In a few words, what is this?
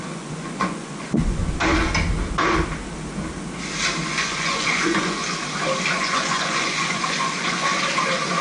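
water tap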